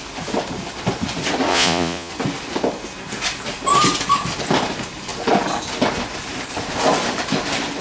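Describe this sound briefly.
Five-week-old golden retriever puppies playing: scattered knocks and scuffles of paws and claws on plastic toys and a rubber mat.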